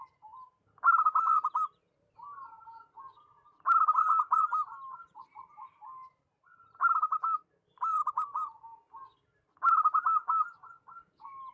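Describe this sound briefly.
Zebra dove cooing.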